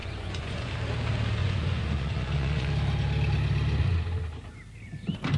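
Car engine running and growing louder as the car drives up, cutting off about three-quarters of the way through as it stops. Birds chirp afterwards, with a sharp click near the end.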